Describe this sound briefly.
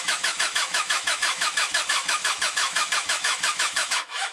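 A sharp click.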